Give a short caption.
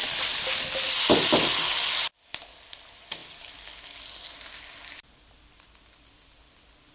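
Pork liver and green pepper stir-frying in hot oil in a wok: loud sizzling, with stirring.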